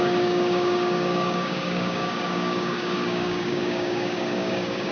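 Steady mechanical hum with several fixed tones over an even hiss: a machine such as a fan or air unit running in the room.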